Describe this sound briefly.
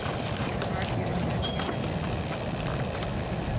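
Hoofbeats of a horse cantering on sand arena footing, in an ongoing rhythm of soft footfalls.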